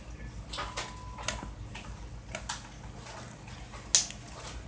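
Blue slime being stretched and squeezed in the hands, giving scattered small wet clicks and pops, with one sharper, louder click about three and a half seconds in.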